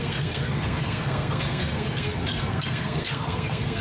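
Steady low rumble of a hawker stall kitchen with frequent short clicks and scrapes of serving utensils: a metal spatula scraping noodles off a plastic plate and a spoon knocking in a plastic tub of chilli sauce.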